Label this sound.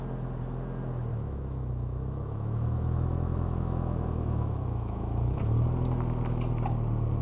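car engine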